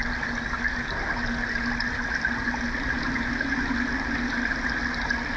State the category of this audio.
Soundscapes > Nature